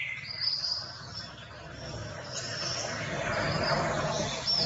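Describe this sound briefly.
Birds chirping.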